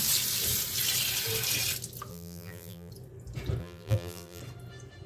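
Kitchen tap running into a stainless steel sink as frozen pork ribs are rinsed under the stream, shut off abruptly about two seconds in; then water dripping off the ribs and a couple of soft knocks.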